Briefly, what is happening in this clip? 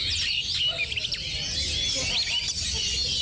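Oriental magpie-robins singing, many birds at once: a dense, unbroken chorus of overlapping rapid whistles, chirps and trills.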